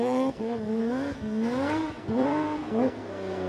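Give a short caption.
Porsche 911 GT3 RS rally car's flat-six engine revving hard in quick repeated surges, its pitch rising and dropping over a dozen times as the car slides through a snowy hairpin.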